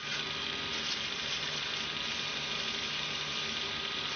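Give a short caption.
Belt linisher running with a Scotch-Brite polishing pad belt, its motor humming steadily while a pressed sheet-metal panel is rubbed against the belt to polish out press marks.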